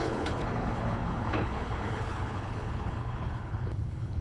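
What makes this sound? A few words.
soda bottle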